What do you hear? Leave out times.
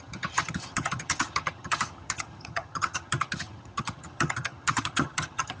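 Typing on a computer keyboard.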